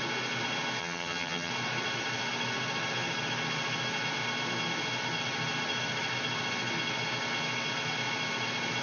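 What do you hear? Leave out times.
Metal lathe running steadily with its chuck spinning: an even mechanical whir with thin high whine tones that hold constant.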